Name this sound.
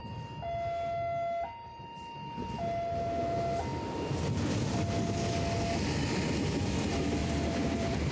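level crossing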